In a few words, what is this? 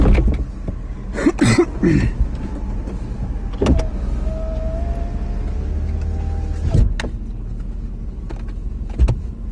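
power window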